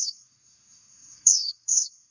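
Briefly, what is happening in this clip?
Oriental white-eye (pleci buxtoni) giving its double call.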